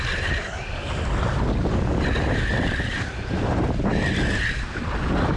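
Wind buffeting the microphone on a boat at sea, a loud, rough rumble. A higher-pitched whirr comes in four short spells about two seconds apart.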